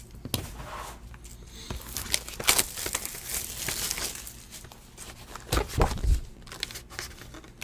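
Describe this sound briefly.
Plastic shrink wrap being torn and peeled off sealed trading-card boxes and crumpled by hand, in irregular crackling rips. A couple of low thumps come as the boxes are handled.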